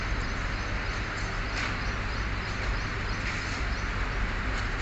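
Outdoor ambience: a steady, even hiss with a low rumble beneath it, and a couple of faint short sounds such as distant chirps.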